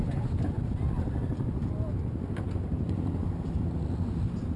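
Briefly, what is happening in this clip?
A motorboat's engine running steadily at low speed, with water moving along the hull.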